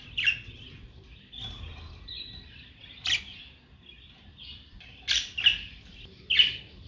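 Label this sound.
budgerigar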